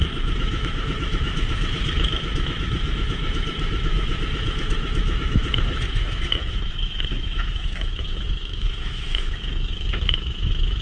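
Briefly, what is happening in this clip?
Small engine of an outrigger pump boat running steadily at low speed.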